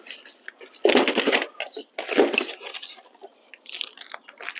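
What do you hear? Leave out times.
Plastic wrapping and cardboard packing material rustling and crinkling as it is rummaged through by hand, in several short irregular bursts.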